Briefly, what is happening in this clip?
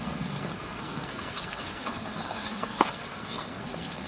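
Rural outdoor ambience.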